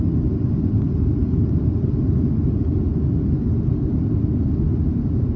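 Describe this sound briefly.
Steady low cabin rumble of a jet airliner in flight, engine and airflow noise heard from a window seat over the wing.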